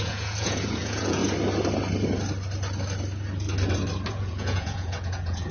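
Ranger side-by-side utility vehicle on the move: its engine runs at a steady pitch while the cab and frame rattle and click.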